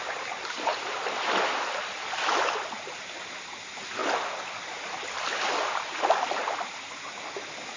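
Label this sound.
waves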